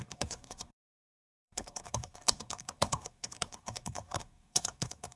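Computer keyboard typing: a short run of quick key clicks, a pause of under a second, then a longer run of clicks.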